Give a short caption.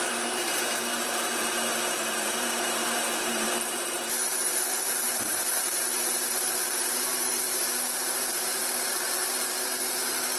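Nardini metal lathe running steadily while a bit in its tailstock drill chuck bores the centre hole of an aluminium pulley: motor and gearbox hum under the rubbing scrape of the drill cutting, the spindle at about 400 rpm for drilling.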